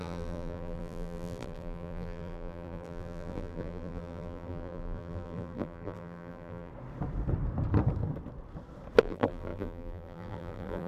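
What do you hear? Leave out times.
Drop-through longboard wheels rolling on rough asphalt, a steady gritty roll with a constant hum.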